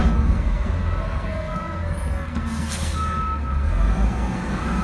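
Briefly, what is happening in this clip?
Organics garbage truck's diesel engine rumbling steadily as it approaches.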